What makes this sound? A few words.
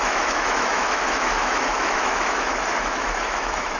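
audience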